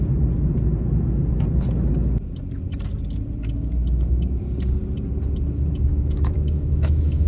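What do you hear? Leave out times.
Car driving, heard from inside the cabin: a steady low rumble of road and engine, with the engine's pitch rising a few times as it speeds up, and small scattered clicks and rattles.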